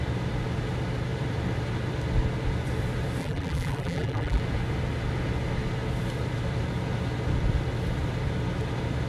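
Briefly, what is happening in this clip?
Steady low mechanical hum, even throughout.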